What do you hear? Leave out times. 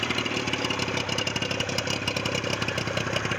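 Johnson 40 hp two-stroke outboard motor running steadily, revved up a few times with its pitch rising and falling back. It runs well after an extensive repair of a motor that had sat unused.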